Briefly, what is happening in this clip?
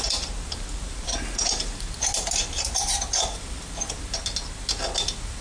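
Tap wrench turning a thread-repair tap in a rocker-stud hole, with irregular small metal clicks and ticks as the wrench is worked round. The tap is being run back in to pick up the last swarf from the freshly cut thread.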